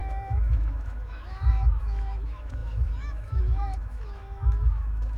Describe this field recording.
I was looking for flocks of starlings, but a stupid sound system somewhere at the edge of the park was dominating the acoustic scene. anyway, it reflects the various activities going on at the former airfield. (SD702, 2xNT1, amplified above natural levels)